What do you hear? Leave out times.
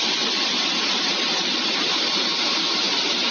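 French fries production line machinery running: a steady rushing noise from the conveyor and the air-blower fans over the belt.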